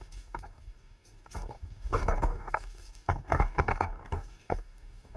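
Handling noise from a gun-mounted camera: irregular knocks, clicks and rustling of gear and dry leaves as the player shifts, with two denser clattering flurries in the middle.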